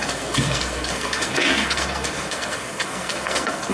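A few light, scattered ticks and taps, the clearest about one and a half seconds in and two close together near the end, over a low hum that fades about halfway through.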